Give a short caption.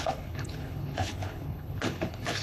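Kachumbari salad of sliced tomatoes and onions being mixed in a plastic bowl: irregular clicks, taps and light rustling as the pieces are turned over against the bowl.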